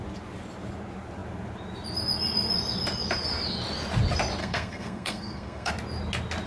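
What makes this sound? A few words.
animal call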